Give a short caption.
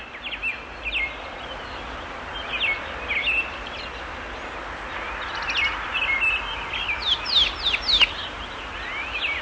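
Several birds chirping and calling over a steady background hiss.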